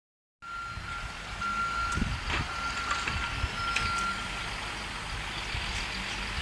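A construction vehicle's reversing alarm beeping repeatedly for about four seconds, then stopping, over a steady low rumble.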